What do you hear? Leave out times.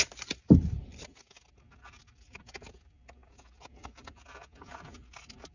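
Blue painter's tape being pulled off the roll and pressed and crinkled by hand around a shotgun receiver.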